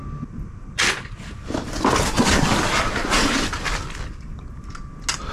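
A single sharp snap about a second in, then a couple of seconds of loud scraping, clattering noise.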